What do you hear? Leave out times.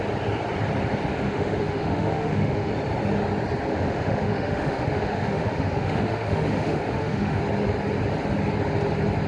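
Steady drone of a boat engine running, with a constant low hum, over wind and sea noise.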